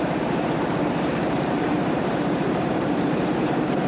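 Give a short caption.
EMD SD38 diesel-electric locomotive with a non-turbocharged 16-cylinder 645 engine, approaching and growing steadily louder.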